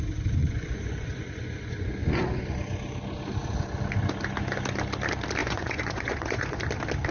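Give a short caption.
Backhoe loader's diesel engine running and building up.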